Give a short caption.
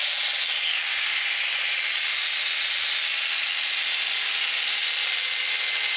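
Electric shearing handpiece running steadily as its cutter and comb move through a cashmere goat's fleece: a constant high buzzing hiss with a faint steady whine.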